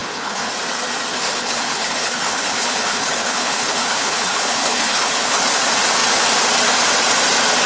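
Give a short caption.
Rice combine harvester running and cutting flattened, lodged rice, its engine and threshing noise steady. It grows louder as the machine comes close.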